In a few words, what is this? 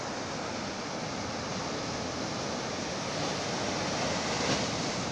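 ocean waves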